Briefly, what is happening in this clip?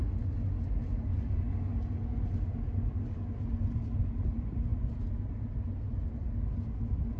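Mercedes car driving, heard from inside the cabin.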